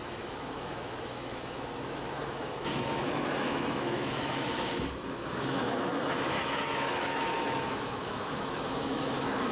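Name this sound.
vacuum cleaner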